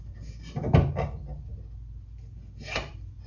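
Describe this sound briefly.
Metal combination square being slid and set against the edge of a wooden board for marking out.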